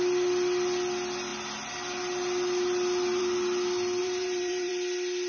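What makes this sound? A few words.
CNC router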